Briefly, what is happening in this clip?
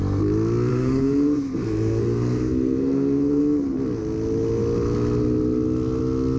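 Rusi Macho 150's single-cylinder four-stroke engine, stock but fitted with a 30mm carburettor, accelerating through the gears.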